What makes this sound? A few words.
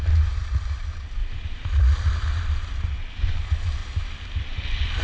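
skis on snow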